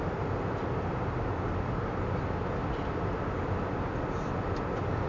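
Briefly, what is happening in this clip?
Steady cabin noise inside an airliner: an even, low rushing drone of engine and air noise that does not change.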